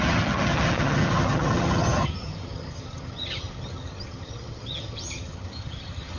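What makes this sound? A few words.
outdoor ambience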